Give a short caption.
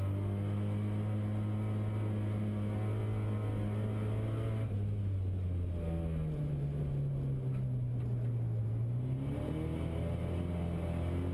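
Euro Rod race car's engine heard from inside the car, running hard at high revs.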